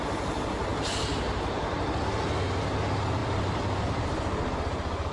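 Motorcycle engine idling steadily with a low, even pulsing, heard close from the rider's seat. A brief hiss comes about half a second in.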